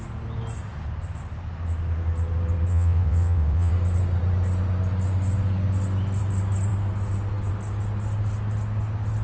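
A steady low hum, like a motor or appliance running, louder from about one and a half seconds in, under a faint high chirp that repeats about two or three times a second, like an insect.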